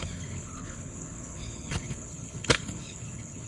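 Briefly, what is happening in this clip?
Crickets or similar insects trilling in a steady high drone.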